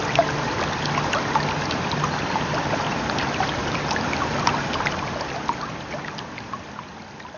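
Stream water running and trickling over rocks, with many small splashes and drips, fading out over the last couple of seconds.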